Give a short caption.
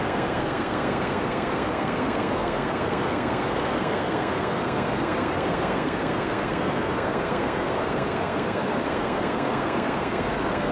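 Waterfall rushing: a steady, unbroken noise of falling water.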